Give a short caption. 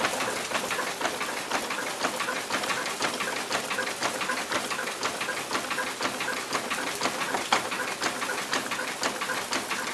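Old wooden grist mill running: a rapid, steady clatter from the feed shoe's clapper shaking grain down onto the turning millstones.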